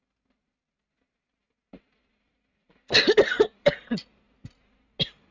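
A person coughing: a quick run of several coughs about two and a half seconds in, then a single cough near the end.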